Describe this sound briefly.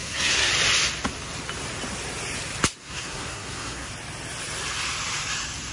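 A burning car being hit with a fire hose stream: a steady rushing hiss of water spray and steam over the fire.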